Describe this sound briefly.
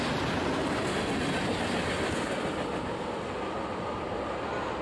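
Freight train of tank cars rolling past.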